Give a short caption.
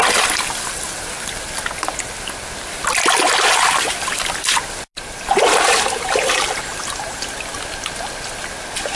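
Water sloshing and trickling out of a woven bamboo basket as it is scooped through shallow pond water and lifted to catch small shrimp and fish.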